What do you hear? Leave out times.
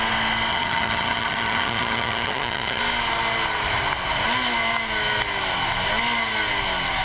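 Suzuki Swift Sport rally car's four-cylinder engine pulling hard under full throttle, heard at the front bumper.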